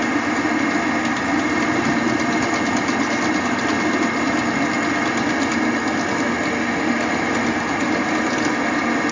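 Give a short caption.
Electric drill running steadily as a twist bit bores through the steel tang of a machete, cutting curled chips, to make the handle holes.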